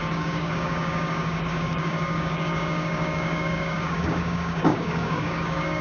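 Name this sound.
piling rig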